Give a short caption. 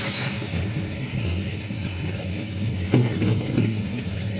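Heavy rain beating on a car's roof and windshield over the steady hum of the engine and tyres on a wet road, heard from inside the cabin.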